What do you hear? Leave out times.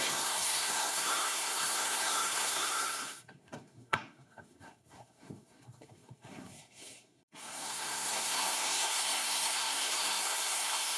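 Electric drill in a wooden drill-press stand running and boring into a wooden block.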